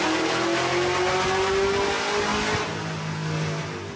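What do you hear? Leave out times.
Supercharged V8 of a Cadillac CTS-V running a dyno pull.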